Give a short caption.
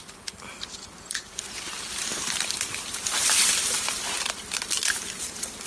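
Wild honey bees buzzing around a freshly cut honeycomb, with dry brush rustling and several sharp twig snaps as branches are pushed aside.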